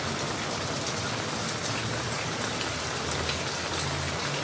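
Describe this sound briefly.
Steady rain-like patter: a soft, even hiss with scattered faint ticks.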